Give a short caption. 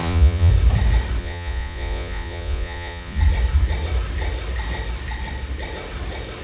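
Rushing, water-like noise, likely a soundscape played for the dancer to react to.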